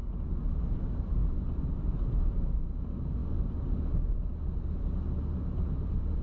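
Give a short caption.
Volkswagen Polo sedan driving on a wet road in rain, heard from inside the cabin: a steady low engine and road rumble with tyre noise.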